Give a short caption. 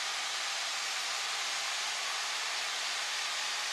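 Steady cabin noise of a Cessna light aircraft in flight: the piston engine's drone and the rush of air, heard as an even hiss.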